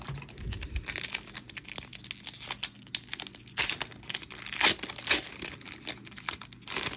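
Foil wrapper of a Magic: The Gathering booster pack crinkling and tearing as it is opened: a dense run of sharp crackles and rustles.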